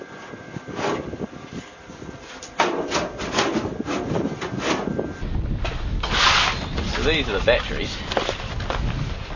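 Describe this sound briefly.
Aluminium sheet-metal battery box knocking and scraping against the aluminium hull tube as it is worked into the tube's opening, with a string of short metal knocks.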